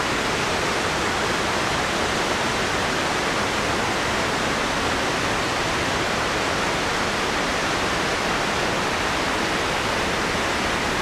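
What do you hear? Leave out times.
Waterfall rushing steadily: an even roar of falling water with no breaks or changes.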